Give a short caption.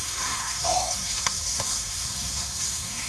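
Steady high-pitched drone of forest insects.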